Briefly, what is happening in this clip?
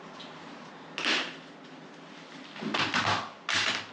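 Small plastic compartment box of pocket-hole screws being handled and opened: a string of sharp plastic clicks and rattles, about a dozen.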